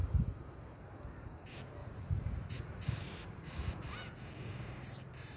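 Cicada calling: a high buzz that starts as a couple of short bursts, builds into pulses about half a second long with short gaps, and runs on unbroken near the end.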